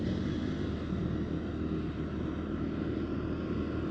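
A motorcycle's engine running at a steady cruising speed, with road and wind noise, an even drone with no change in pitch.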